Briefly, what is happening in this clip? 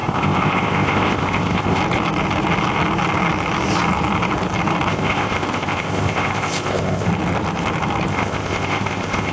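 Steady rolling noise of a bicycle on a tarmac road: tyre rumble mixed with wind on the microphone, with a few small clicks from bumps.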